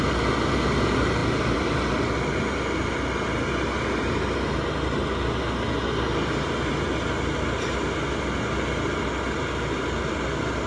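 Mitsubishi centrifugal bathroom exhaust fan running steadily, heard up close at the open housing: an even rush of air from the spinning blower wheel over a low, steady hum.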